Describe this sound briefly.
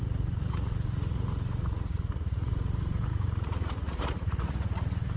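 Small motorbike engine running as it is ridden.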